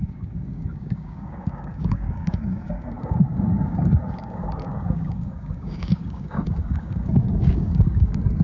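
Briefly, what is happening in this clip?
Muffled underwater rumble of water moving around a phone in a waterproof housing, with uneven surges and scattered faint clicks.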